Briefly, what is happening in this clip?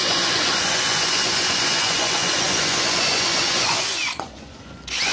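Cordless drill running at speed, boring into a coconut shell.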